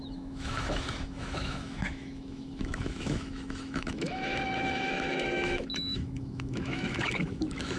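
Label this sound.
fishing reel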